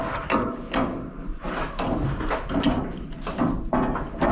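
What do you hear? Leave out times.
Irregular clanks, knocks and clatter of hand tools and metal parts being handled while a hydraulic remote-valve kit is fitted to a tractor, in clusters with short pauses.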